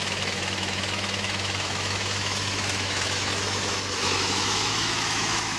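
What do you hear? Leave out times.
Indo Farm 3065 DI tractor's diesel engine running steadily under load while the tractor is stuck in deep mud and its rear wheel spins.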